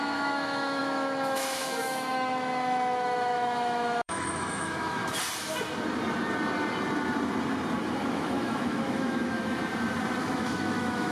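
A fire engine's mechanical siren winds down in a long, slowly falling tone, with a short hiss of air like an air-brake release. About four seconds in, it cuts to the loud, steady drone of another fire truck as it approaches.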